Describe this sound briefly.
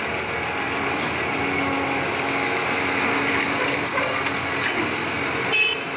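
CAT 320D hydraulic excavator's diesel engine running and pulling harder as it digs and swings its bucket, alongside a dump truck's diesel engine idling.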